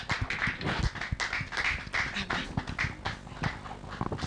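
Small congregation clapping and applauding: a scattered, irregular patter of hand claps.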